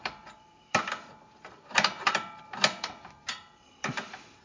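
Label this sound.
ratcheting wrench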